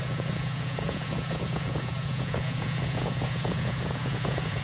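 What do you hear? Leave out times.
Class 68 diesel locomotive's Caterpillar V16 engine working hard, heard from the coaches it is hauling.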